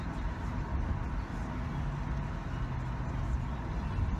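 Steady road and engine noise inside a car's cabin while driving at freeway speed.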